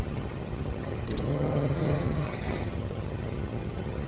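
A man's low, drawn-out "uhh" of hesitation, about a second long, just after a short mouth click.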